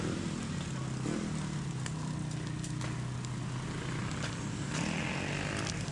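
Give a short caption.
A small engine running steadily, with a low even hum, amid street noise.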